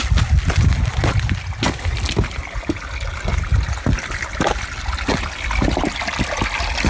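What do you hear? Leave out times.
A thin trickle of water among the stones of a nearly dry rocky creek bed, with irregular sharp clicks and knocks of footsteps on loose rock.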